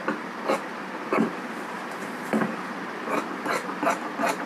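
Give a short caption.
Long tailor's shears cutting through grey trouser fabric.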